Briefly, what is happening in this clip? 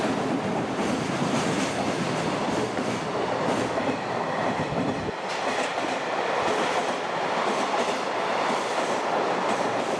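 Long container freight train passing through a station at speed.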